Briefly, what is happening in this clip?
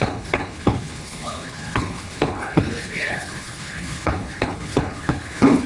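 Meat cleaver chopping goat meat on a wooden chopping block: sharp thwacks in quick runs of three or four strikes, with short pauses between the runs.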